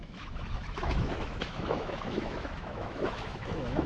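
Footsteps wading and squelching through shallow water and soft mangrove mud, in irregular short splashes and sucking sounds.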